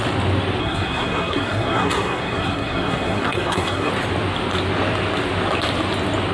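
Eating by hand: chewing mouthfuls of mutton curry and fried rice, with soft wet mouth and hand noises. A single sharp click comes about halfway through, and a few small ticks near the end.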